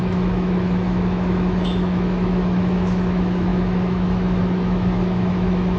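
Steady hum of a countertop convection oven's fan running while the oven preheats.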